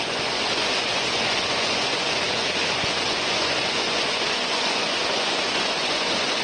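R.R Fireworks Crackling Fountain, a ground fountain firework (anar), burning with a loud, steady hiss of sparks laced with a dense crackle.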